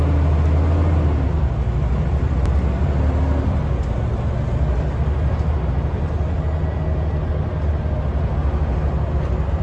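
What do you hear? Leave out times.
Scania N94UD OmniDekka double-decker bus driving, heard from inside on the lower deck: a low, steady engine drone with road and rattle noise.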